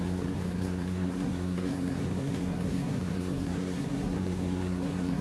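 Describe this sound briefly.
Long-tail boat engine running at a steady, unchanging pitch.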